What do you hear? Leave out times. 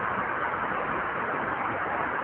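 Steady, even hiss of background noise from the lecture recording, with no speech, and a few faint low knocks.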